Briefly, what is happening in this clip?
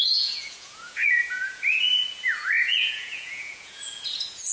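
Songbird singing in bouts of quick, varied chirping and warbling phrases, with short pauses between bouts.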